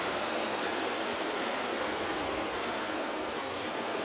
Stormy weather and strong wind
Today there was an extreme storm that motivated me to record the resulting soundscapes in a mini-recording-session...